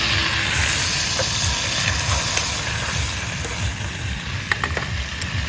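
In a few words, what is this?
gas stove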